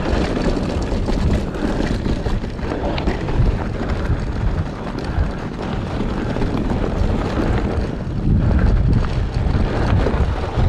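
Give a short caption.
Wind buffeting the microphone over the rolling noise of a Trek Marlin 5 mountain bike riding over rough ground.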